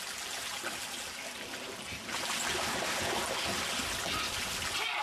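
Water running down an outdoor pool water slide, a steady trickling rush. About two seconds in it grows louder as a person comes down the chute through the water.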